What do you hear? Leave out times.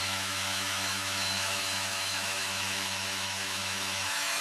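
Handheld electric detail sander running with a steady, even hum and hiss as its pad sands a primed fiberglass motorcycle fairing, flattening patched pinholes.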